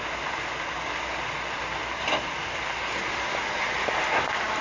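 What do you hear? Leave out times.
Model train running on layout track.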